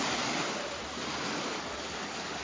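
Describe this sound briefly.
Small waves lapping and breaking in shallow water.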